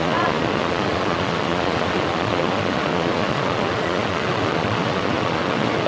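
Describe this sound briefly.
Steady rush of water at an unchanging level, with no distinct events.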